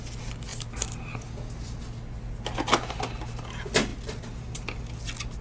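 Scattered soft clicks and rustles of plastic trading-card sleeves and a rigid plastic top loader being handled, over a low steady hum.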